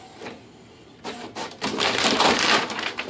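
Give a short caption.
Inkjet printer printing.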